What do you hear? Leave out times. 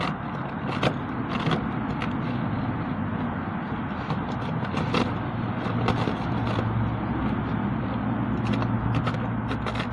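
Rocks knocking and scraping against one another as they are handled, with many irregular sharp clicks.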